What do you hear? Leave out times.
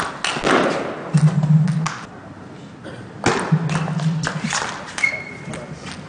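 Table tennis rallies: a table tennis ball struck back and forth, making quick runs of sharp clicks off the bats and table, with short pauses between points.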